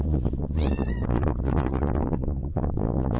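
Domestic cat meowing once, a short call that rises in pitch about half a second in, over a loud, steady low rumble.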